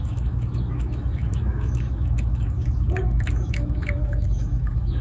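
A cat chewing wet food from a plate: a steady run of quick, irregular wet clicks.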